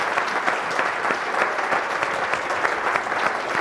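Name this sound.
applause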